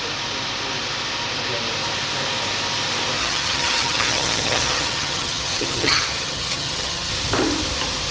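Steam locomotive in steam with a steady hiss of escaping steam. Near the end come two sharp metal knocks, about a second and a half apart.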